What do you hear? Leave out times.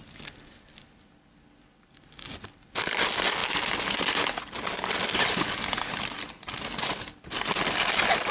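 Plastic snack wrappers and bags crinkling and rustling in repeated bursts as packaged snacks are handled and packed into an insulated lunchbox.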